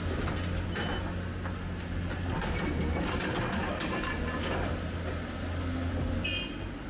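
Hyundai crawler excavator's diesel engine running steadily under hydraulic load as the bucket digs into brick rubble, with scraping and clattering of broken masonry, heaviest between about two and a half and four and a half seconds in. A brief high squeak near the end.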